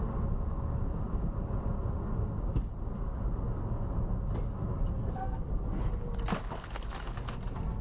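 Steady low engine and road rumble inside a truck cab, picked up by the dashboard camera. A cluster of sharp clicks and knocks comes about six and a half seconds in.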